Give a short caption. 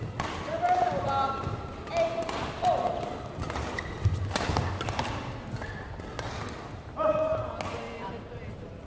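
Badminton rally: repeated sharp racket strikes on the shuttlecock, with short squeaks of shoes on the court mat.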